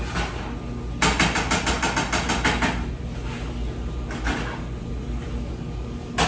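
A metal utensil clinks rapidly against a saucepan, about ten strikes a second for under two seconds, as a glaze is stirred on the stove. A few single knocks come later, over a steady low hum.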